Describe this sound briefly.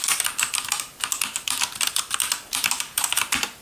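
Typing on a Royal Kludge RK84 mechanical keyboard with RK Red linear switches.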